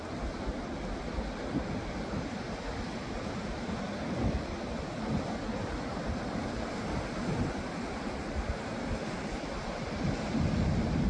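Surf washing over rocks with wind rumbling on the microphone: a steady rushing, with stronger gusts near the end.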